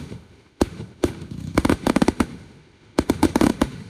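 Aerial firework shells bursting in a display finale: a few single sharp bangs, then two quick volleys of reports about one and a half and three seconds in, each report trailing off in echo before it fades out at the end.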